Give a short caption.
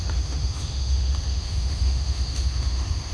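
Steady chorus of forest insects: a continuous high-pitched drone in two close bands, over a low steady rumble, with a few faint clicks.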